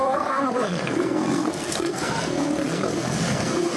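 Several male lions fighting, growling and roaring over one another without a break, the growls rising and falling in pitch.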